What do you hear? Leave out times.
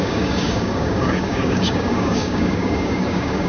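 Steady cabin noise in the cockpit of a Hawker 800XP business jet on approach.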